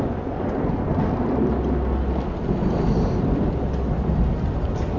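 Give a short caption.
Thunder.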